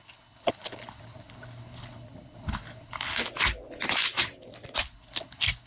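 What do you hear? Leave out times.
Hands squeezing and stretching glossy slime: irregular sticky pops, clicks and crackles that come in clusters, with short pauses between them.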